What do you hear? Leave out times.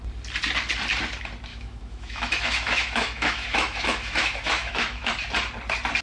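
Plastic shaker bottle of protein powder and water being shaken by hand.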